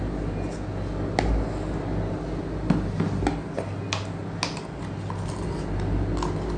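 Scattered light clicks and taps of kitchen items being handled on a tabletop, over a steady low hum.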